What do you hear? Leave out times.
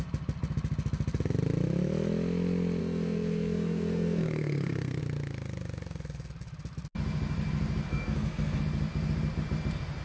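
A modified Yamaha NMax 155 scooter's single-cylinder engine idling with a fast, even putter.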